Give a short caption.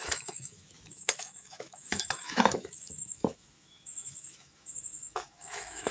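Steel slotted spoon clinking and scraping in a plastic tub of wet, salted raw mango pieces, as scattered sharp knocks and a few short scrapes.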